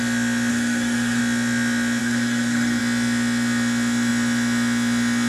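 Trane XR13 heat pump compressor running with a steady hum while the outdoor fan is stopped. This is the forced defrost cycle: the unit is switched over to cooling and head pressure is building on the outdoor coil.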